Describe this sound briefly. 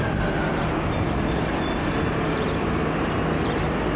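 Jet airliner engines running at a distance.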